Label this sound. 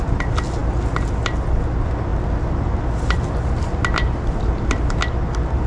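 screwdriver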